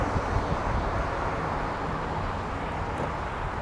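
Steady outdoor background noise on a phone microphone: a low rumble with a hiss over it, and no distinct events.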